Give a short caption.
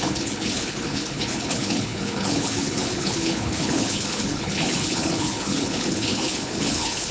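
Kitchen tap running steadily, the stream splashing over hands and mushrooms being rinsed under it.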